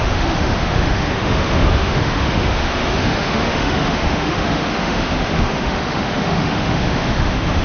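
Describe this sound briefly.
Steady rushing roar of Khandadhar waterfall, a 244 m drop, heard up close as an unbroken wall of water noise. A rumble of wind buffets the microphone underneath.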